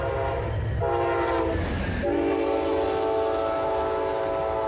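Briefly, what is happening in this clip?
Amtrak passenger train's horn sounding the grade-crossing pattern of two long blasts, a short one and a final long blast, over the rising rumble of the approaching train.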